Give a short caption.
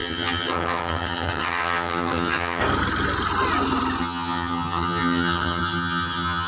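Ghazi tractor's diesel engine idling with a steady low drone, broken by three louder bursts of rattling and clatter.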